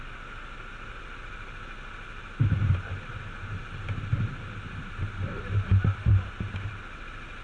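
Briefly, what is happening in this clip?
Go-kart engines idling steadily in a queue.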